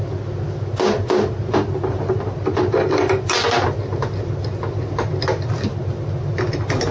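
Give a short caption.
Irregular sharp clicks and knocks of a socket wrench turning the nut on a stacked-plywood sanding drum's threaded spindle, and of the wooden drums and metal parts being handled, over a steady low hum.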